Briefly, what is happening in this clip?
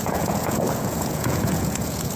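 Dry Christmas tree burning in full flame: a steady rush of fire with sharp, irregular crackles and pops from the burning needles and branches.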